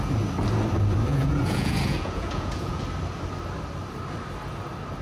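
Railway station background noise: a steady hum and rumble with a short hiss about one and a half seconds in.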